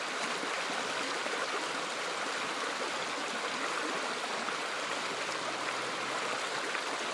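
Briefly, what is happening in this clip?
Shallow river running fast over rocks and stones, swollen by heavy rain: a steady, even rush of water.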